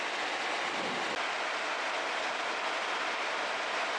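Steady drone of a Piper PA-28R-180 Cherokee Arrow in cruise flight, heard inside the cabin: the four-cylinder Lycoming engine, propeller and airflow blend into an even rushing noise at a constant level.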